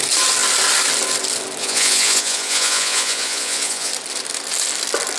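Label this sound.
plastic glove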